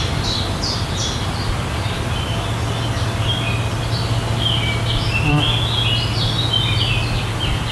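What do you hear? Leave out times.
Forest birdsong: several small songbirds chirping and trilling in quick, high repeated notes, over a steady low hum.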